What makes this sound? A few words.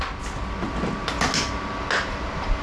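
drill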